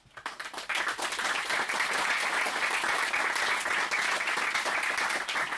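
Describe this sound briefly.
Audience applauding.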